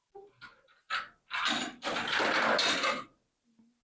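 A token put into a book vending machine's coin mechanism and the mechanism worked by hand: a few faint clicks, then two short mechanical rattles, the second and louder about a second long.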